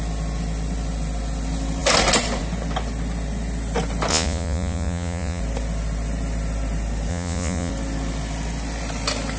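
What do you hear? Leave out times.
New Holland Kobelco E50.2 mini excavator running steadily under load as it digs out a ditch, with several sharp knocks from the bucket and its attachment.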